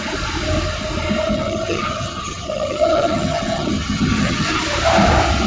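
Steady rushing din inside a ferry's steel vehicle deck, with a loaded Mitsubishi Fuso truck's diesel engine running as it creeps forward, its load catching on the deck ceiling.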